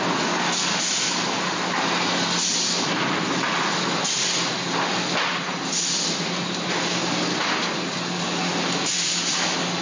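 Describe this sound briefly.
Hardwood sawmill board-handling line running.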